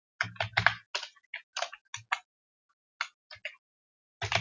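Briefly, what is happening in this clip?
Computer keyboard typing in quick bursts of keystrokes.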